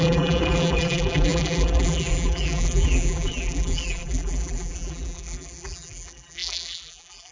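Outdoor ambience fading out slowly: a low rushing noise with birds chirping. A run of five quick falling chirps comes about two and a half seconds in, and a short louder call near the end.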